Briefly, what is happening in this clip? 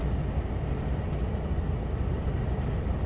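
Steady cab drone of a Mercedes Actros lorry cruising on the motorway: diesel engine and tyre and road noise heard from inside the cab, heaviest in the low end and unchanging throughout.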